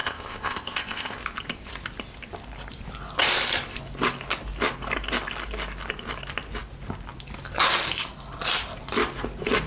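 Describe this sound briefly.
Close-miked eating sounds: a wooden spoon working rice mixed with spicy marinated crab in a glass bowl, and wet chewing with small clicks.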